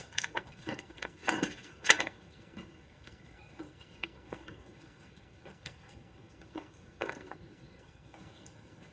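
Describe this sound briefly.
Cut plastic bottle parts of a homemade bird feeder being fitted together and handled.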